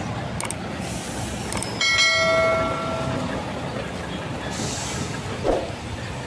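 Steady vehicle noise in a truck yard. About two seconds in comes a sharp metallic clank that rings on and fades over about a second, with a few knocks around it.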